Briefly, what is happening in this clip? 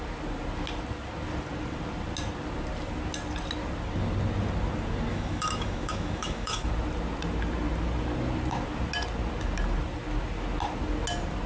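Metal spoon stirring a wet mix of chopped onion and beaten egg in a glass mixing bowl, clinking and tapping against the glass at irregular moments.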